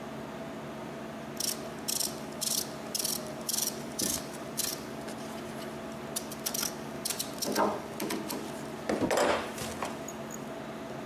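Scissors snipping through polyester aircraft covering fabric: a run of short, crisp cuts about two a second, then a few more. Two louder knocks come near the end.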